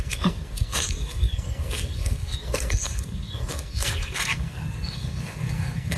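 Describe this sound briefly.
A small metal hand hoe chopping and scraping into loose soil, digging a hole in irregular strokes, with small birds chirping in the background.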